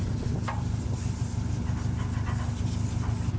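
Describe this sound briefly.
An engine running steadily, with a couple of sharp metallic clanks as the steel log stops on the sawmill bed are handled.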